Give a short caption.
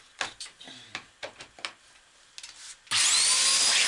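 Light handling clicks and rustles.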